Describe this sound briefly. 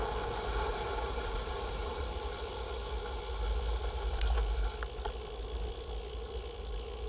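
Wind rushing over the microphone of a camera on a moving road bike, with a low rumble and a steady hum from the tyres rolling on asphalt.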